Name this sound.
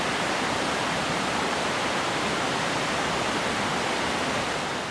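stream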